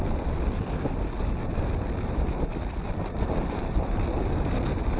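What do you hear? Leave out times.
Steady wind rush buffeting a Garmin VIRB action camera's microphone as a bicycle descends at about 20 mph.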